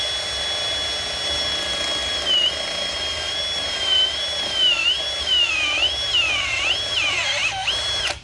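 Cordless drill turning a hollow core bit down into a cell post connection on an industrial lead-acid battery. The motor whine spins up at the start and holds steady, then sags in pitch several times as the bit bites and loads, and stops shortly before the end.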